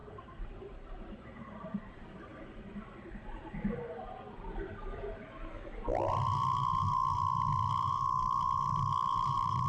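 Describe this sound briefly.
Shortwave radio picking up electrical interference from a household appliance's DC motor: low radio noise.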